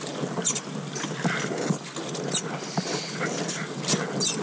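Drift boat being rowed to hold it in the current: water rushing and slapping around the hull and oar blades, with irregular knocks and clicks from the oars working in their oarlocks.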